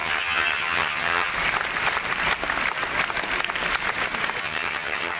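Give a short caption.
Large crowd applauding steadily, a dense patter of clapping, cheering a winning racehorse.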